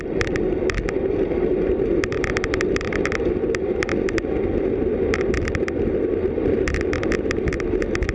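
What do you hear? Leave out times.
Steady rush of wind and road noise from a racing bicycle at speed, heard on a helmet- or bike-mounted action camera, with scattered sharp clicks and ticks, some coming in short clusters.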